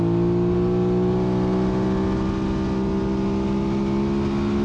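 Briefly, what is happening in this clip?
Aprilia RS660's parallel-twin engine at track speed, heard from onboard with wind rush. The engine note rises and falls with the throttle.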